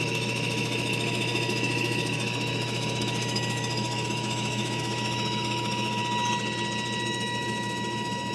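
Cystic fibrosis breathing-treatment machine running while medicine is inhaled through its handheld mouthpiece: a steady mechanical hum with thin constant tones over it.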